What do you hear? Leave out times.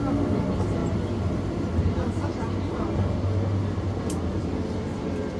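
Steady running noise inside a Confederation Line light-rail car (Alstom Citadis Spirit) at speed: low rumble of steel wheels on rail with a faint motor whine.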